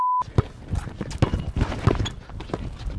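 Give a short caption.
A basketball dribbled on an outdoor concrete court.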